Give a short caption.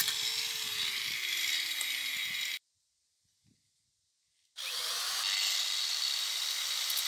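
Electric drill spinning a wooden chisel handle while an abrasive is held against it, the handle turned like on a makeshift lathe: a steady motor hum with a hissing grind of wood. A short first run winds down in pitch.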